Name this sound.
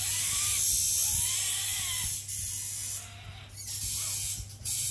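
servo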